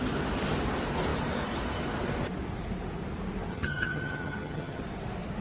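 Steady rumble of an MRT train and platform that cuts off abruptly, giving way to quieter station hum. About three and a half seconds in, a faregate card reader gives a single short beep as a fare card is tapped on it.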